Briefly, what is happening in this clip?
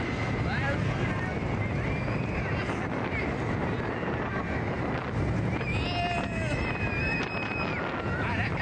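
A steel roller coaster car runs along its track, its steady rumble mixed with wind rushing over the phone's microphone. Riders shout and scream several times.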